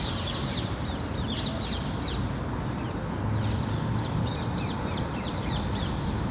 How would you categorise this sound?
Soundscapes > Urban